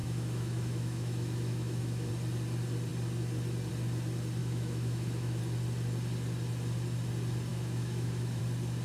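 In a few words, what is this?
motor hum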